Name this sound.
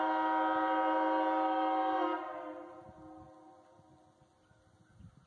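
train horn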